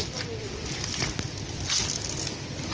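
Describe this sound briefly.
A wet cast net being gathered and lifted off the mud, making scattered light rustles and small clicks.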